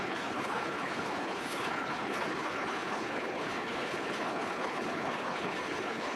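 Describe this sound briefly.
R62A subway train running over a steel elevated viaduct.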